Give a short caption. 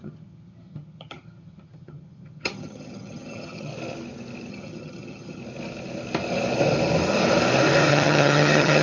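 Countertop electric blender mixing a runny cake batter of milk, eggs, oil and flour.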